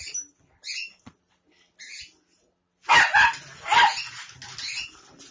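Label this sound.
dog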